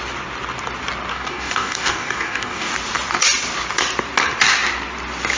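Clear plastic clamshell packaging of a laptop RAM module being handled and pried open: scattered crackles and sharp plastic clicks, the loudest between about one and a half and four and a half seconds in.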